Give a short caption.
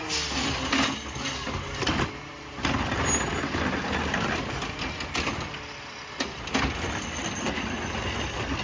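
Peterbilt 520 garbage truck with a McNeilus ZR automated side-loader body working cart pickups. The diesel engine rises and falls in pitch as the hydraulic arm cycles, with repeated knocks of carts being dumped and handled.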